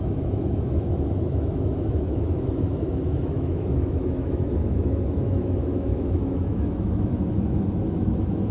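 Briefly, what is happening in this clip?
Steady low drone inside the cabin of a Boeing 787-8 Dreamliner in flight, with no breaks or sudden sounds.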